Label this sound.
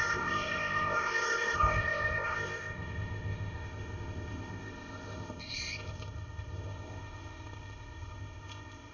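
fire engine siren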